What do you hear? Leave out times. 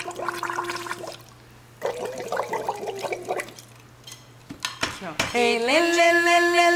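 Singer's vocal warm-up: humming a held note through a straw into a cup of water, the water bubbling.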